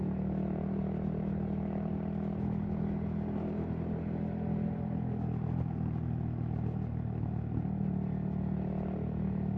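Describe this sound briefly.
Yamaha XSR155's single-cylinder 155 cc four-stroke engine running under way at road speed, heard from the rider's position.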